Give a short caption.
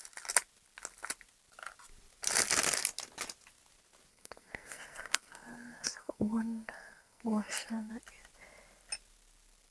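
Thin plastic bag crinkling and rustling in the hands in several soft bursts as the cake stand's hardware is unwrapped from it.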